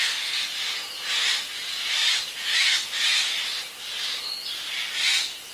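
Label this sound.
jay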